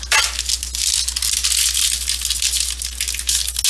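Foil trading-card pack wrapper crinkling and tearing as the pack is opened, an irregular run of crackles with a louder crackle near the end.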